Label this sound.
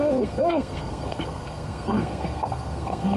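puppy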